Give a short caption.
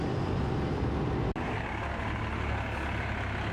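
Diesel engines of fire trucks running at idle, a steady loud rumble.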